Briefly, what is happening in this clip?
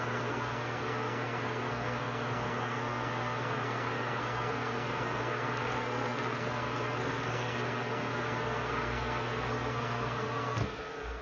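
Metal lathe running steadily with a hum and overtones while it turns a plastic slide wheel.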